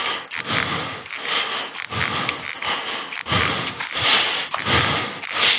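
A man laughing in a run of short, breathy bursts, about two a second, with the loudest burst near the end.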